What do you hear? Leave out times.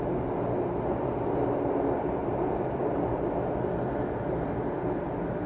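Singapore MRT Circle Line train running through a tunnel, heard from inside the carriage: a steady running noise of wheels on rail, swelling and easing slightly a few times.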